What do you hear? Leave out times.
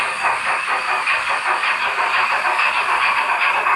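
Märklin model steam locomotive's sound decoder playing steam chuffs over a steady hiss. The chuffs quicken as the locomotive gathers speed, and the sound grows louder as it nears.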